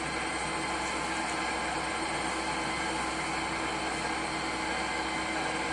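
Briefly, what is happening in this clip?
Electric dough mixer running steadily, its motor humming as the arm works flour and water into dough in the steel bowl.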